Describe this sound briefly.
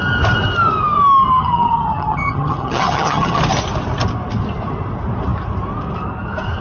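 Police car siren on wail, heard from inside the pursuing cruiser.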